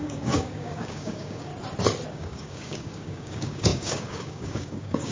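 Cardboard printer box being handled and its lid flaps opened: a series of knocks, scrapes and rustles of cardboard, the loudest knock near the end.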